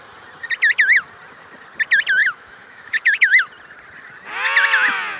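Emperor penguin chick whistling: short series of three or four quick warbling notes, repeated about once a second. About four and a half seconds in, the adult emperor penguin gives a louder, deeper call that rises and falls for about a second.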